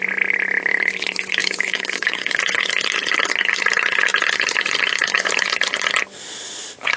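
Air blown through a drinking straw into a cup of bubble paint made of tempera paint, dish soap and water: a dense, fizzy bubbling as foam builds up over the rim. It stops for about half a second a little over five and a half seconds in, then starts again.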